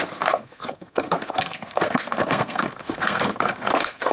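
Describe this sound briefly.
Toy packaging being handled and pulled apart by hand: a dense, continuous crinkling and rustling with many small clicks and snaps as the toy is worked free of its box and wrapping.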